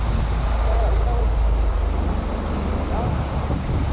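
Outboard motor of a small open skiff running at speed, a steady loud drone, with water from the wake rushing along the hull.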